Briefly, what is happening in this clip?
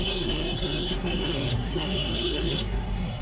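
City traffic heard from inside a moving car: steady low engine and road rumble.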